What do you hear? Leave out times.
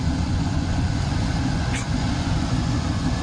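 Off-road truck engine running steadily at low revs.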